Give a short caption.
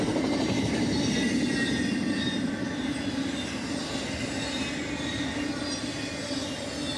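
Intermodal freight cars of a BNSF Z train rolling past at speed.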